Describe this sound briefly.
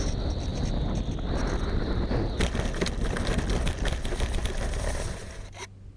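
Air rushing over the onboard camera of a Phoenix 2000 RC glider coming in low over grass, with a steady high whine.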